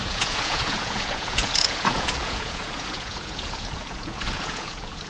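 Wind and water sloshing around a small fishing boat, with a few light clicks. A low engine hum cuts out right at the start.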